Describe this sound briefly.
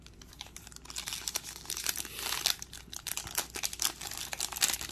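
Foil wrapper of a Panini Prizm NBA trading-card pack being handled and torn open by hand. A few light clicks come first.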